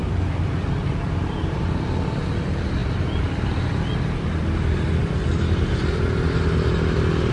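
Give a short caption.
Road traffic passing close by.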